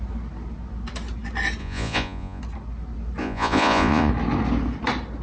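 Plastic clicks and knocks as the ink-tank caps and the hinged tank cover of an Epson EcoTank ET-3850 are pushed shut. The loudest is a clatter of knocks just past the middle, with scattered single clicks before and after.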